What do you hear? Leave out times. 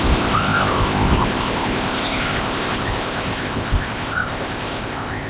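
Seaside wind ambience: wind buffeting the microphone over a steady hiss of distant surf, with a few faint short high cries.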